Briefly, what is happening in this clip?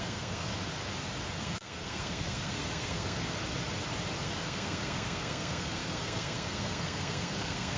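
Steady, dense rush of falling water: a waterfall of about 20 metres plunging into a rocky pool.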